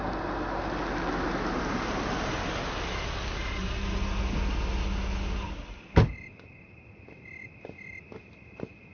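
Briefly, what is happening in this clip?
A car's engine and tyre noise running steadily as it pulls up, fading out.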